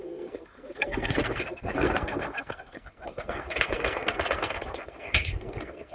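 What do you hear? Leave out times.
A flock of domestic pigeons flapping their wings as they take off and land, a dense, irregular clatter of wingbeats.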